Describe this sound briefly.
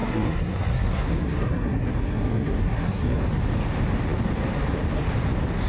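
Steam locomotive 60163 Tornado, an A1 Peppercorn three-cylinder Pacific, approaching on the main line, its running noise mixed with wind buffeting the microphone.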